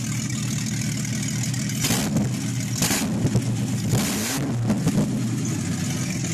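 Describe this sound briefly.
Jeep Cherokee 4.0 inline-six with a ported, milled head running at idle through an open Banks Revolver header, on its first run after the head work.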